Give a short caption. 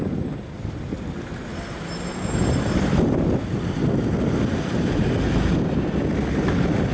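Road traffic rumbling at a junction as an emergency ambulance drives past, with wind buffeting the microphone.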